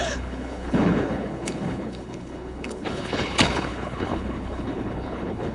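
Thunderstorm: steady rain and rumbling, with a sharp thunder crack about three and a half seconds in.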